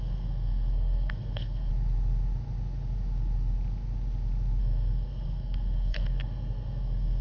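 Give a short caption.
Low, steady rumble of a car running in slow traffic, heard from inside the cabin.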